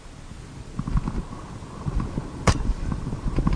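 Footsteps crunching through dry leaf litter on a dirt trail, starting about a second in and going on unevenly, with one sharp crack about two and a half seconds in.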